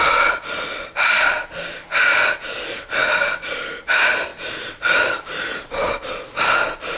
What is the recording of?
Panting Male
Panting, breath, breathe, breathing, english, high, high-quality, human, male, oxygen, pant, quality, request, speech, talk, vocal, voice